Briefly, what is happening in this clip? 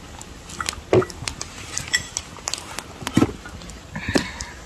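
Camping gear being unpacked and handled: irregular knocks, clicks and rustles.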